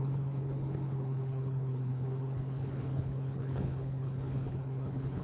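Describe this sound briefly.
Mercury 25 jet four-stroke outboard running at speed, driving the boat with a steady engine note.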